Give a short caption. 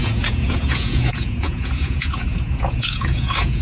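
A person biting and chewing a chicken wing, with soft mouth and finger-licking smacks.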